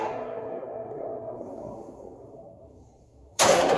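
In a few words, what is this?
rifle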